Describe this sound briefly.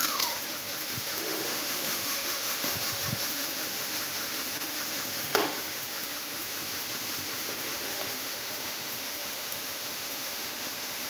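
Several electric fans, a red pedestal fan among them, running at a steady whir with a faint hum.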